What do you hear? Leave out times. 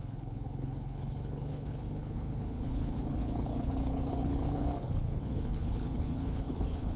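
Royal Enfield Meteor 350's single-cylinder engine running under way.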